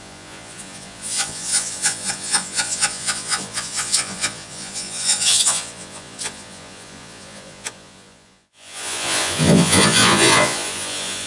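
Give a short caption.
Steel chips ticking and clinking as they land on a metal lathe's chip tray while the tool cuts, a quick irregular patter of small sharp clicks. After a brief silence comes a short, louder rough scraping of metal.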